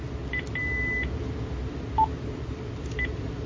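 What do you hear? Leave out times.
Key-press beeps from a Panasonic KX-TG9333 cordless handset as its buttons are pressed through the settings menu. The beeps are short and high, some alone and some in quick runs, with three longer beeps along the way, heard over a steady low hum.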